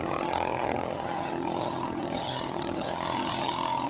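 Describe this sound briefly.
Motorcycle engine running hard as it climbs a steep dirt trail, its revs rising and falling with the terrain.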